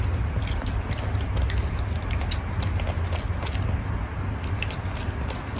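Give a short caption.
Masked palm civet chewing ripe melon flesh: many small, faint, irregular wet clicks and smacks, over a low steady hum.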